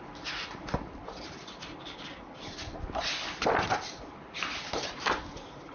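Pages of a large hardcover picture book being turned and handled: a series of soft paper rustles and rubs, the loudest a little past halfway through.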